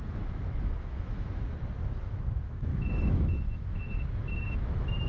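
Wind rushing over the microphone in flight. About halfway through, a flight variometer starts beeping: short, even beeps about twice a second, slowly rising in pitch, the climb tone that signals the glider going up in a thermal.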